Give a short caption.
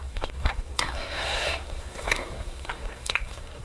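Close-miked chewing and biting of tandoori chicken, full of wet mouth sounds and many short sharp clicks.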